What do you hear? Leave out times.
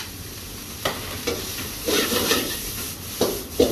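Chopped onions sizzling in a wok over a gas burner, with a long ladle stirring and clanking against the wok.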